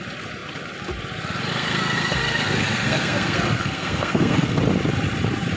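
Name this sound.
vehicle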